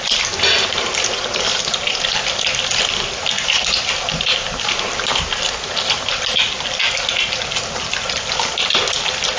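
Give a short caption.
Golden retriever puppies lapping and chewing softened puppy kibble from a stainless-steel feeding pan: a faint, continuous patter of wet smacking and small clicks.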